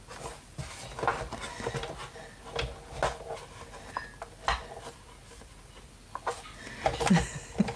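Scattered light clicks and taps of plastic cutting plates being handled and set on the platform of a Sizzix die-cutting machine, the sharpest about a second and a half, three and four and a half seconds in.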